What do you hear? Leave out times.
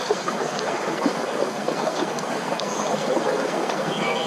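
Shallow creek water running and rippling steadily.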